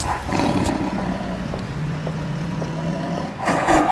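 A lion's low, drawn-out growl.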